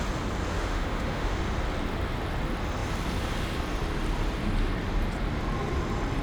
"Friday morning metro and soundwalk in Paris in the time of COVID19": Soundwalk
Friday, October 16th 2020: Paris is scarlett zone for COVID-19 pandemic.
One way trip walking from Airbnb flat to the metro 7 from Stalingrad to Jussieu and short walking to Sorbonne Campus for Rencontres nationales recherches en musique
Start at 8:46 p.m. end at 10:33 p.m. duration 46’37”
As binaural recording is suggested headphones listening.
Path is associated with synchronized GPS track recorded in the (kmz, kml, gpx) files downloadable here:
For same set of recording go to:
Loc=51267